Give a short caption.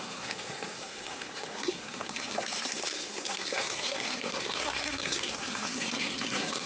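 Water trickling and lapping, with many small splashy clicks.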